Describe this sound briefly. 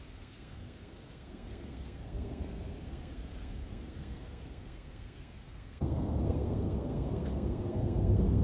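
Thunder rumbling in a thunderstorm over steady rain.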